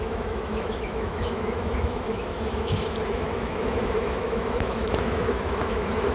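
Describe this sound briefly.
Steady, loud buzzing hum of a honeybee swarm in flight: a large part of the colony leaving the hive with the old queen.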